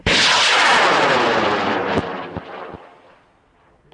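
High-power L1300 solid rocket motor igniting with a sudden loud roar at liftoff. The roar sweeps and fades over about three seconds as the rocket climbs away, with a few sharp crackles near the end.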